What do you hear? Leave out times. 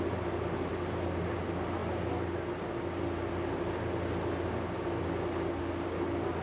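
Steady drone from a chassis-dyno cell between pulls: the B58-powered car held at a constant engine speed with the cell's cooling fans blowing, a steady hum with no revving.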